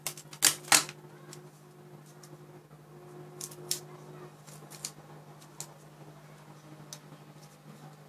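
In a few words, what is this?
sticky tape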